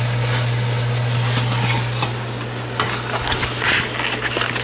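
Ground beef in a pot of oil, only beginning to sizzle faintly under a steady low hum, with scattered clicks and scrapes of a spatula stirring it in the second half.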